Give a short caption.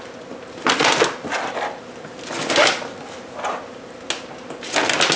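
Plastic FoodSaver vacuum-sealer bag crinkling in irregular bursts as raw chicken wings are put into it by hand.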